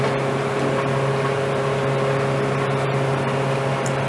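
Steady low hum with a faint hiss under it, holding level throughout, with no clatter from the pot or ladle.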